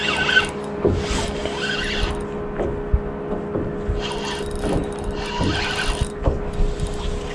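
Spinning reel being cranked in short bursts of about a second, four times, as a fish is played on a hard-bent rod, over a steady low hum.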